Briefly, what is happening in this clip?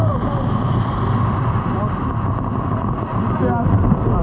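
Crowd of spectators talking and calling out at once, a dense mix of many overlapping voices over a steady low rumble.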